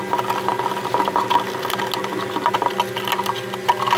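Irregular light clicks and taps of a 3D-printed PLA microphone shock mount being handled and fitted with hair bands, over a faint steady hum.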